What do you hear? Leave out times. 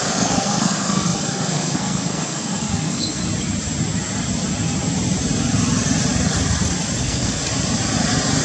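Steady outdoor background noise with a distant vehicle hum, which strengthens a little in the later part.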